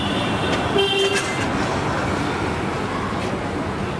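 Steady street traffic noise, with a short vehicle horn toot about a second in.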